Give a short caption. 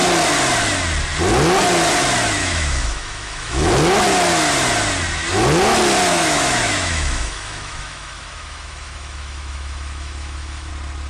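Porsche 911 Carrera 4S flat-six through a custom-made aftermarket muffler. It idles steadily.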